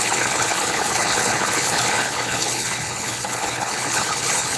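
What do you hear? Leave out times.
Chicken and vegetables in Kung Pao sauce sizzling steadily in a saucepan on the stove while they are stirred with a silicone spatula.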